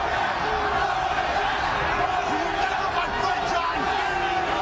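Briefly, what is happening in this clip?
Large arena crowd cheering and shouting: a steady din of many voices at once.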